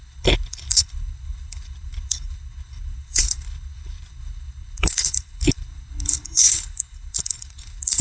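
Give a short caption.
Scattered sharp clicks and taps of small plastic glitter pots and their packaging being handled.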